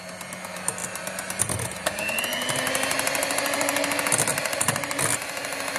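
Electric hand mixer running at low speed, its twin beaters whipping cream in a glass bowl with a rapid ticking. Its whine rises a little and gets louder about one and a half seconds in.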